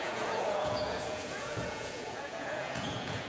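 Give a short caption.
Spectators talking in a school gymnasium, with a basketball bouncing on the hardwood court.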